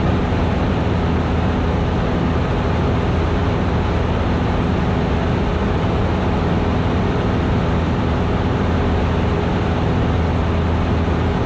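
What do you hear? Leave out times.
Single-engine Cessna's piston engine and propeller running steadily in flight, heard from inside the cockpit as a loud, even drone with no change in pitch.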